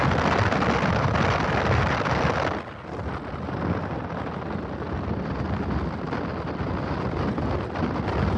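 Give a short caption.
Heavy wind noise buffeting the microphone over a steady rumble of vehicle movement.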